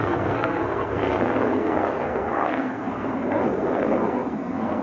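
Jet aircraft in flight: a steady rushing engine noise that swells and eases slightly.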